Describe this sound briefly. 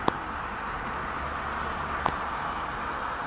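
Steady road noise inside a moving car's cabin: a low engine and tyre hum under an even hiss of tyres and wind.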